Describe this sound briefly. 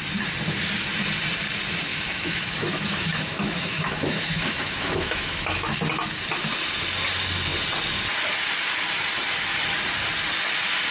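Sliced onion and garlic sizzling as they stir-fry in a ceramic-coated frying pan, with a few sharp knocks of a wooden spoon against the pan.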